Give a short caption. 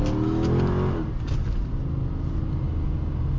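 Dodge Charger R/T's 5.7-litre Hemi V8 accelerating through the gears from a stop, heard from inside the cabin.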